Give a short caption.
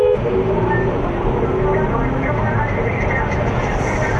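Steady road and tyre noise inside a car travelling at motorway speed.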